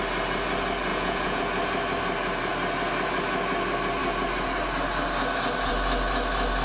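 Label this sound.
RC engine sound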